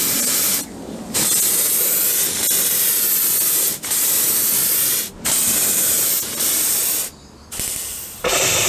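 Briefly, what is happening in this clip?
Compressed-air gravity-feed spray gun spraying paint.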